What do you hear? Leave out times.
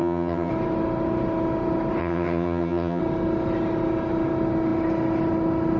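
IMABE MP100 two-ram non-ferrous hydraulic baler and its steel-belt feed conveyor running: a steady machine hum with a strong, even whine. A few metallic clanks sound over it.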